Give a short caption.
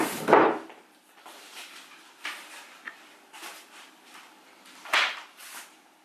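A string of separate knocks and clunks, about half a dozen spread out, the sound of things being handled and set down in a small workshop.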